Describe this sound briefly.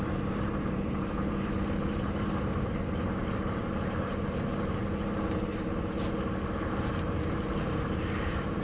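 A passenger train running at speed, heard from inside the carriage: a steady rumble of wheels on track with a constant low hum.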